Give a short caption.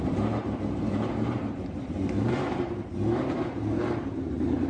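Shelby GT500 Mustang's supercharged V8 running as the car is driven slowly around a lot. The engine note rises and falls with light throttle several times.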